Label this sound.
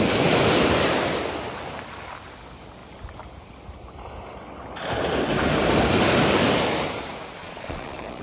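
ocean waves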